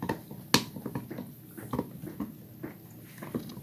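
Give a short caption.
Golden retriever–collie mix puppies gnawing on hard chew bones: irregular clicks and scrapes of teeth on the bones.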